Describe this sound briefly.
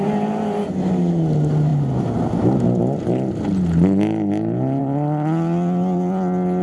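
Rally car engines running at high revs, their pitch repeatedly dropping and climbing again with gear changes and lifts off the throttle.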